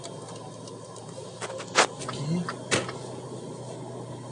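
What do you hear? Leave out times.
Steady low hum of a car's engine and tyres heard inside the cabin while driving slowly.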